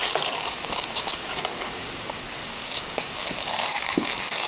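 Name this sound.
crinkle toy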